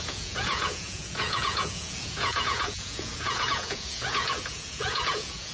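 Airless paint sprayer in use: a steady hiss under short bursts of squeaky, rapidly repeated pulses that come about once a second.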